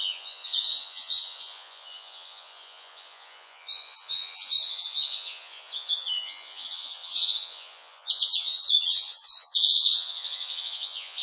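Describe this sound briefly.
Wild songbirds singing, a run of chirps and fast trills.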